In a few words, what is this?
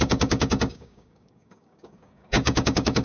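machine gun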